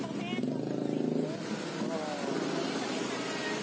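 Motor vehicle engine noise from road traffic, a steady hum under brief snatches of speech.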